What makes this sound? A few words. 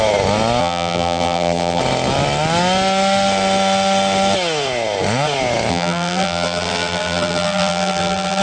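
chainsaw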